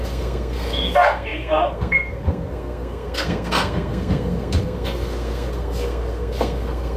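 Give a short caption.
Taiwan Railways EMU800 electric multiple unit running, heard from inside the driver's cab: a steady rumble of wheels and motors with scattered clicks as the wheels cross rail joints and points.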